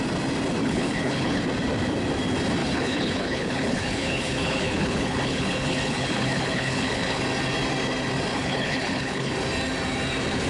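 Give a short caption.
Union Pacific manifest freight train's cars, boxcars and lumber-loaded centerbeam flatcars, rolling past at track side: a loud, continuous rumble and clatter of steel wheels on the rails.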